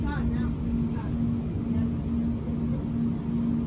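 Inside a Siemens S200 light-rail car moving along a subway platform: the low rumble of the train running, with a low tone pulsing on and off about twice a second.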